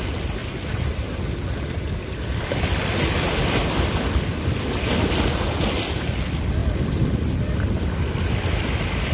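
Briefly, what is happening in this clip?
Small sea waves washing and splashing against the boulders of a rocky breakwater.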